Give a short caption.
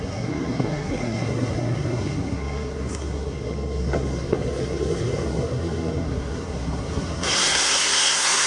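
Makita 4328 jigsaw running with its blade reciprocating, switched on and off in several runs.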